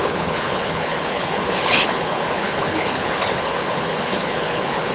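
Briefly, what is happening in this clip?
Steady fan noise throughout.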